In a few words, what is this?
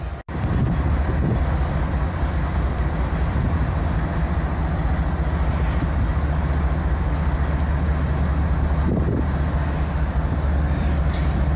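diesel locomotive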